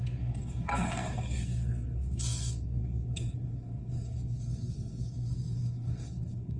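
Crushed walnut shells scooped with a small cup and poured through a plastic funnel into a fabric pincushion: a sharp clink about half a second in, then short rattling pours, over a steady low hum.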